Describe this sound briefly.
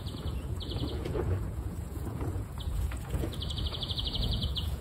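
Guinea pigs nibbling grass and rustling the hay, faint under a low wind rumble.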